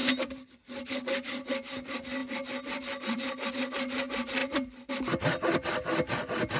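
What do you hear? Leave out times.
Hand saw cutting through wood in quick, rhythmic back-and-forth strokes.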